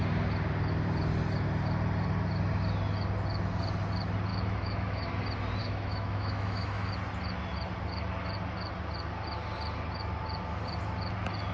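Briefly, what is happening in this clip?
Distant low rumble, slowly fading.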